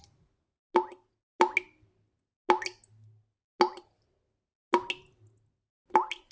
Sound effects > Objects / House appliances
WATR DRIPPING FAUCET
Gotas de agua de una canilla cayendo dentro de un balde con agua dentro. Grabado con grabadora Zoom H2n. Normalización de audio y recorte de sonido ambiente entre gotas echo en post-producción. Water drops from a faucet falling into a bucket of water. Recorded with a Zoom H2n recorder. Audio normalization and ambient sound clipping between drops performed in post-production.
Liquid, Splash, Drip, Faucet, Bucket, Dripping, Water